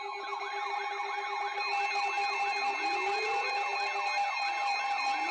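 Several weather alert radios sounding their alarms at once for a Special Marine Warning: overlapping warbling siren tones repeating about two a second over steady beeping alert tones. More alarms join about one and a half seconds in, making it louder and shriller, and a siren sweep rises twice.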